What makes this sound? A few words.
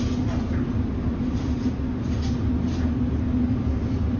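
kitchen machinery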